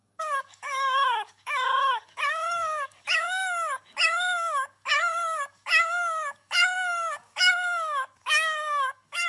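An animal calling in a series of about eleven short, high-pitched cries, each rising and falling in pitch, roughly one a second, cut off suddenly at the end.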